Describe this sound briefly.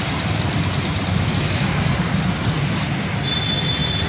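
Steady road traffic noise.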